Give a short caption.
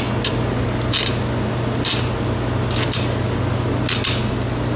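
Aviation tin snips cutting around a metal taillight ring.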